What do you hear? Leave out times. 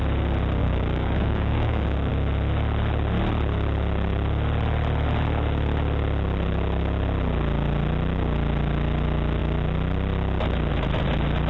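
Kawasaki Brute Force 750 ATV's V-twin engine through a Muzzy aftermarket exhaust, running loud and close, its revs rising and falling over and over as it is ridden.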